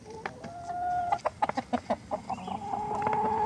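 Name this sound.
chickens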